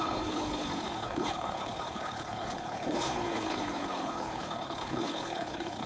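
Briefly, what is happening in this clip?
Dirt bike engine running at low revs as the bike rolls slowly, with a series of short throttle blips, each dropping back in pitch.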